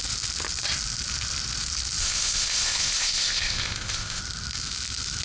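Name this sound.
frying meat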